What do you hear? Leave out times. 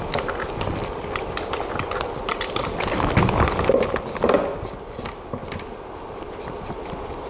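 Hand-rinsing a resin 3D print in a plastic tub of isopropyl alcohol: irregular clicks and knocks of the build plate and print against the plastic tub, with liquid swishing and scrubbing.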